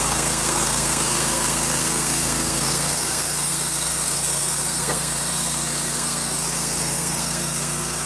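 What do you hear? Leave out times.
Wood-Mizer LT35 hydraulic band sawmill cutting through a walnut log.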